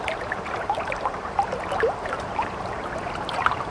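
Water running in a shallow stony creek, an even rush with many small gurgles.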